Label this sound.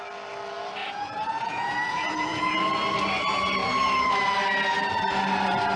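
siren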